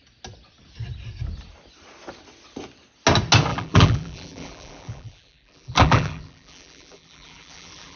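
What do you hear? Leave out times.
Angle grinder cutting through the weld of a steel bracket clamped in a vise.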